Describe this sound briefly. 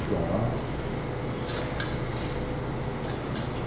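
A steady low hum of kitchen machinery.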